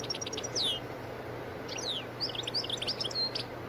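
A small bird twittering: rapid runs of short, high chirps that each slide down in pitch, in two bursts, the first in the opening second and the second from about two seconds in, over a steady low hum and hiss.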